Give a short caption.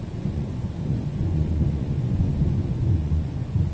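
Thunder rolling.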